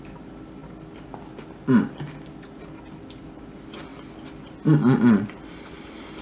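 A person chewing grapes, with faint wet clicks of the mouth. Two short vocal sounds break in, one about one and a half seconds in and a louder one about four and a half seconds in.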